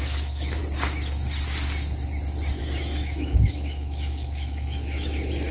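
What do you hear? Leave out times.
Steady high-pitched insect chorus.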